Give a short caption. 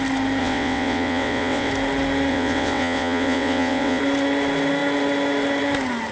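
Anex electric grinder's motor whining steadily as it coarsely grinds green chillies, garlic, ginger and whole spices in its small jar.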